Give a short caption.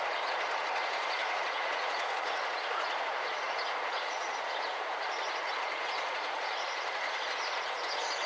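Freight train of aggregate wagons rolling past: a steady rush of steel wheels on rail with light clicks over the rail joints and a thin steady whine.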